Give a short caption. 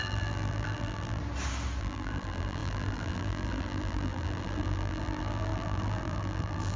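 BNSF double-stack intermodal freight train approaching behind its diesel locomotives, a low rumble growing steadily louder.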